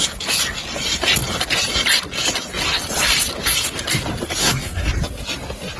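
Calves sucking milk from the rubber teats of a multi-teat calf feeder: rapid, irregular slurping and rasping, with a few low thumps about four and a half seconds in.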